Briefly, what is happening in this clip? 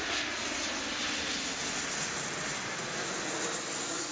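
Embraer 195 twin-turbofan airliner on landing approach flying low overhead.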